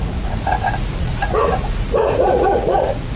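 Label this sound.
animal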